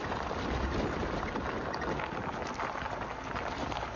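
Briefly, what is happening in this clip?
Vehicle driving along a gravel track, with engine rumble, tyres crackling over loose stones and wind buffeting the microphone.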